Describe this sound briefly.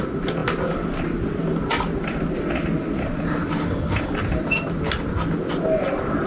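Scattered light clicks and taps of the gift's parts being handled during assembly.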